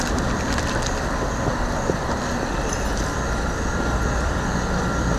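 Steady low engine rumble with a hiss over it, unbroken, like engines or generators running.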